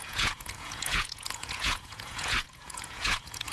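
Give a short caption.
Dishwasher wash cycle heard from inside the tub.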